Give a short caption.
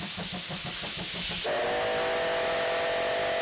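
Tank steam locomotive C12 66 working hard under power: quick exhaust chuffs over the hiss of steam from its open cylinder drain cocks.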